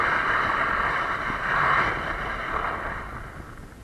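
Dull-edged skis scraping and hissing across icy, hard-packed snow during a fast descent. The sound swells twice, at the start and about two seconds in, then fades near the end.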